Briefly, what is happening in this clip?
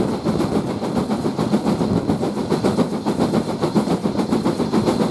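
BR Standard Class 4 2-6-4T steam tank locomotive working a train at speed, its exhaust beating in a fast, steady rhythm over the wheels running on the rails.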